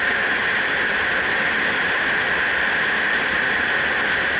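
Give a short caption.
Steady rush of wind and road noise on a helmet-mounted action camera on a motorcycle riding at road speed, a constant loud hiss with no change.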